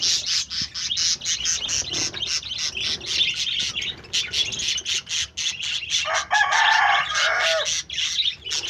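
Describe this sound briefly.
A flock of budgerigars chattering and warbling in an aviary.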